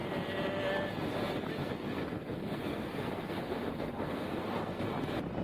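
Wind rushing over the microphone while riding along a road, with the vehicle's running noise underneath; the noise shifts slightly near the end.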